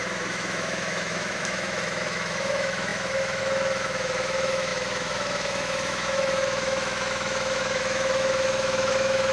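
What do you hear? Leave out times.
A small engine running steadily at constant speed: an even, unbroken hum that holds one pitch.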